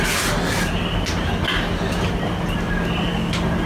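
A few faint clicks and a short rustle over a low steady hum, with one sharper click a little before halfway through.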